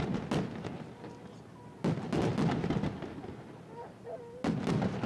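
Aerial firework shells from a Senatore Fireworks display bursting: three clusters of rapid, loud bangs, each lasting under a second and about two and a half seconds apart.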